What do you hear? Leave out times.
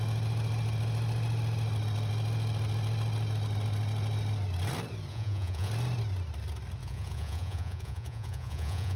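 Supercharged big-block V8 of a rat rod running loud after a cold start.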